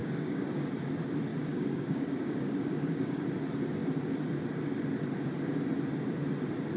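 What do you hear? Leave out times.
Cabin noise of an Airbus A320-family airliner in flight: a steady, even, low drone of engines and airflow heard from a window seat, with no change.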